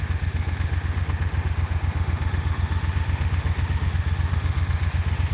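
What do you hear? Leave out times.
Triumph Thunderbird 1600's parallel-twin engine idling steadily through its exhaust.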